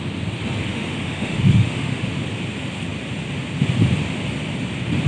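Strong wind blowing through leafy trees: a steady rustling hiss of leaves, with low gusts of wind buffeting the microphone about one and a half seconds in and again about three and a half seconds in.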